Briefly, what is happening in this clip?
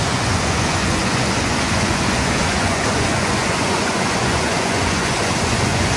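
Water from a tiered stone fountain spilling over its basin rims and splashing into the pool below: a steady, even rush.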